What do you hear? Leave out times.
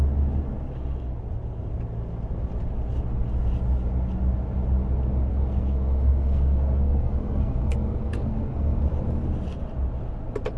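Iveco truck's diesel engine and tyre noise heard from inside the cab while driving: a steady low drone.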